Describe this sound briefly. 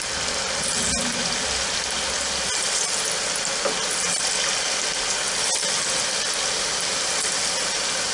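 Moong dal pakodas deep-frying in hot oil in a wide pan: a steady sizzle with scattered crackles and pops as spoonfuls of batter are dropped in.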